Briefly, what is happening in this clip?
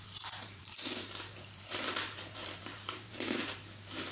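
A person chewing a dry cracker with the mouth close to the microphone.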